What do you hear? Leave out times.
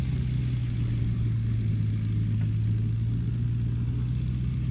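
Small motor and gearbox of a wired toy tractor running steadily under load as it tows a loaded toy truck, a low even hum.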